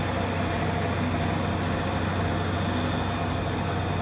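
Small Maharaja home flour mill (atta chakki) running steadily while grinding grain into flour: a low, even hum under a dense, unbroken grinding noise.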